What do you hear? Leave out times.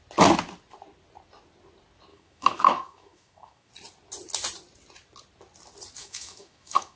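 Crispy fried dried fish crunching and crackling as it is broken apart by hand and chewed: a handful of short, separate crunches.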